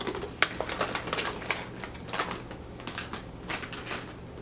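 Close-up crunching of a Beanitos black bean chip being chewed: a run of irregular crisp crunches.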